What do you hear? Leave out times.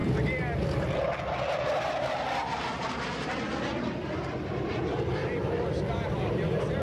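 A-4 Skyhawk jet making a loud pass.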